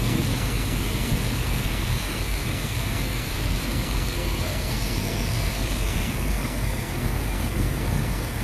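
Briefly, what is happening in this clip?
Heavy rain falling steadily on a wet road, with a constant low rumble underneath.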